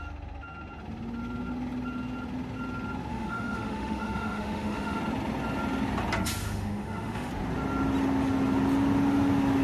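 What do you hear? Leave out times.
Garbage truck's diesel engine revving.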